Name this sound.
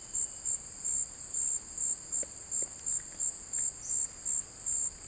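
insects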